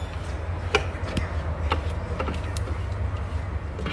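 Spatula scraping down the chopped garlic and onion inside the stainless steel bowl of a kitchen cooking machine, with about five light knocks against the bowl over a steady low hum.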